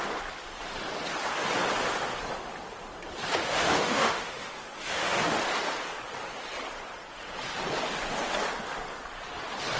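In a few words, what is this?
lake waves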